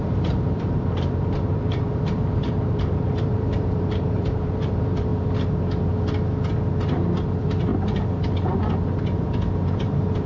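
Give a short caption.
Amphibious excavator's diesel engine running steadily, heard from the operator's cab.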